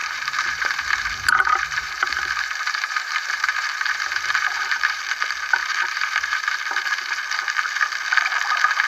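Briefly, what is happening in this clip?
Underwater sound picked up by a camera in a waterproof housing mounted on a speargun: a steady hiss with scattered sharp clicks and low knocks.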